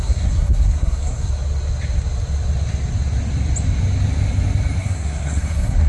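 Outdoor ambience dominated by wind rumbling on the microphone, with a faint steady high insect drone and a few brief high chirps.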